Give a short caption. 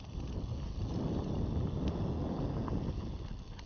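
Mountain bike rolling fast over a rough dirt trail: a steady rumble of tyres and rattling from the bike, with scattered sharp clicks and knocks.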